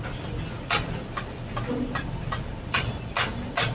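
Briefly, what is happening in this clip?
A run of short, sharp clicks.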